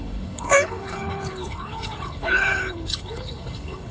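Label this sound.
cat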